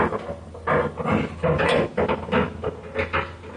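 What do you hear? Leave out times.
Hand tools and metal hood hardware clicking, knocking and scraping irregularly as the side of a 1937 Dodge pickup's butterfly hood is cinched down at its turnbuckle.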